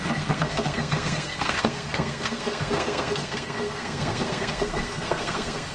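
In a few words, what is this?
steam locomotive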